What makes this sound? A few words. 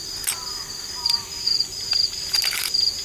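insects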